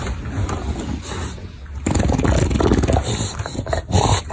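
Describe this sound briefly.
English bulldog breathing noisily and grunting while it bites and tugs at a blanket, with fabric rustling and irregular soft clicks of mouthing throughout.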